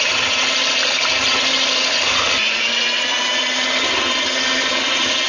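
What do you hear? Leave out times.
Electric hand mixer with twin wire beaters running steadily at high speed, whipping egg whites to stiff peaks in a plastic bowl: a constant motor whine with the whir of the beaters.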